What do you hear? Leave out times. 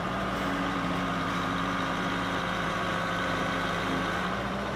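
Case 580C backhoe-loader's diesel engine running.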